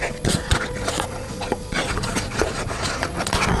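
Handling of a cardboard box and its packing: scattered light clicks and rustles, with one sharper tap a little before the end.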